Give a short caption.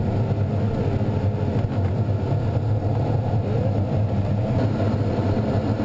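Loud, steady rush of air over the canopy of an ASW-19B glider flying fast, at about 200 km/h, heard from inside the cockpit.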